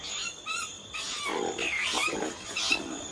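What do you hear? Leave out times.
Koalas calling.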